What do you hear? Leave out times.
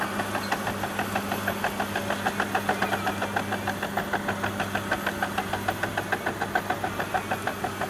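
Komatsu D65PX crawler dozer's diesel engine running steadily under load as the blade pushes soil, with a fast, even clatter of its steel tracks over the engine sound.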